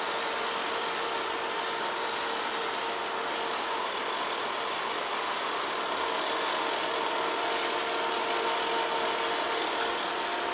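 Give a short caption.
Lucas horizontal boring mill running with a large drill cutting through 4-inch-thick steel plate: a steady machine hum with a few held tones and cutting noise, unchanged throughout.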